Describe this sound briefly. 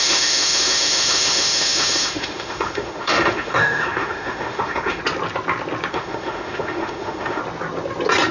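Aluminium pot of spaghetti boiling on an electric stove.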